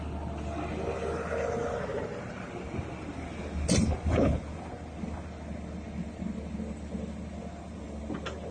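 Komatsu PC200-6 hydraulic excavator's diesel engine running steadily at a low level, with two sharp knocks about three and a half seconds in, half a second apart, and a fainter one near the end.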